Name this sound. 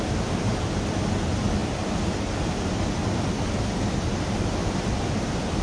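waterfall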